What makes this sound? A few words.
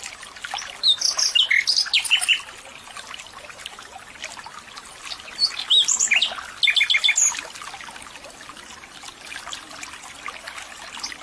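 nightingale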